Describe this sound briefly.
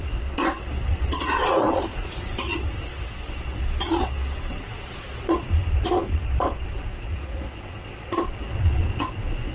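A metal ladle stirs shrimp in sauce in an aluminium wok, scraping and clinking against the pan in scattered strokes.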